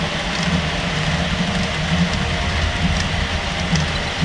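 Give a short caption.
HO-scale model freight cars rolling past in a long unbroken string, their small metal wheels making a steady fine clatter on the track over a low, even hum.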